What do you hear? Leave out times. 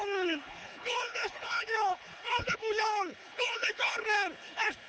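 A man's voice yelling in celebration of a goal.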